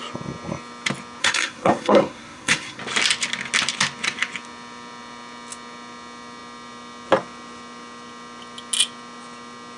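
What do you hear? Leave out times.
Small metal parts clicking and clattering on a workbench as a metal heat-sink strip and small screws are handled.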